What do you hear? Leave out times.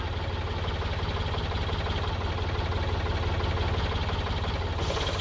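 Forklift engine idling steadily.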